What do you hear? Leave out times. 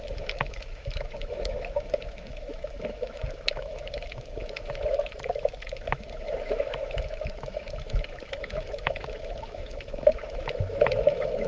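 Underwater sound as heard by a submerged camera: a steady, muffled rush of water with scattered sharp clicks throughout.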